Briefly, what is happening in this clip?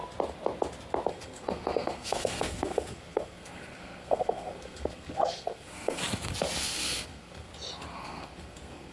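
Puppies play-wrestling.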